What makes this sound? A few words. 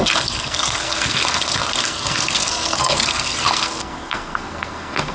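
water tap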